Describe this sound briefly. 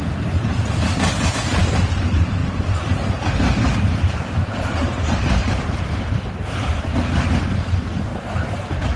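Double-stack intermodal well cars of a freight train rolling past: a loud, steady low rumble of steel wheels on the rails.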